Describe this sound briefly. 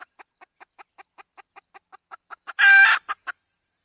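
Red junglefowl hen calling.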